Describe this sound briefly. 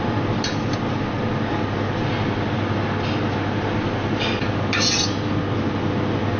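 A metal spoon clinking and scraping against a stainless steel bowl while tomato pieces are spooned out, in short bursts at irregular intervals, over a steady background hum.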